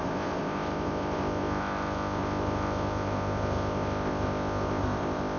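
Light aircraft's piston engine and propeller droning steadily, heard in the cockpit, the pitch drifting slightly as the revs shift.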